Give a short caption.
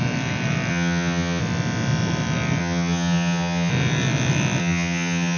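Electric hair clippers running with a steady buzz.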